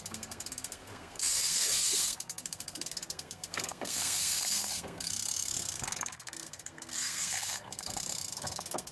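The ratchet clicker of a big-game fishing reel clicking rapidly in long runs as the spool turns with a fish on the line. A short loud rush of noise comes about one and a half seconds in.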